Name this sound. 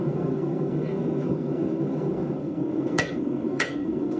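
hammer on anvil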